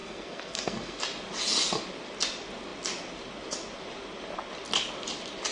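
A person chewing food with the mouth close to the microphone: quiet, wet mouth clicks and smacks, roughly one every half second to second, with a slightly louder smack about one and a half seconds in.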